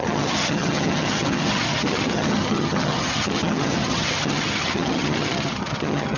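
Aerial fireworks going off: a rapid run of bangs over dense crackling.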